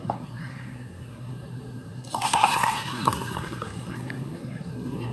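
Water poured from a drinking glass onto dried tamarind in a glass bowl. The pour starts about two seconds in, strongest at first, then runs on more softly.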